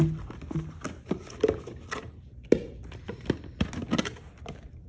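Scattered light clicks and taps of a large hollow plastic egg being handled and pried open, with a sharper click just before the end.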